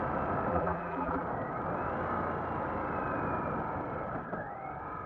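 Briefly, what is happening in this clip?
Harley-Davidson Sportster under way, heard from the rider's camera: wind rush and the engine note, with a few faint gliding tones as the engine pitch shifts.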